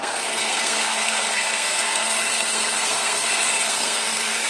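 Central Machinery 5-speed 8-inch benchtop drill press switched on and running steadily on its high-speed pulley. It sounds gritty, a sign of its rough mechanism.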